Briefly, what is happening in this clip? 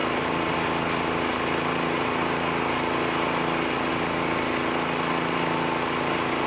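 Engines of a John Deere 1025R compact tractor and its front-mounted U-Mount leaf blower running steadily while the blower clears leaves, with a high whine that comes and goes.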